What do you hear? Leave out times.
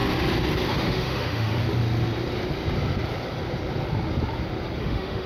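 Steady street noise with a small motor scooter's engine running.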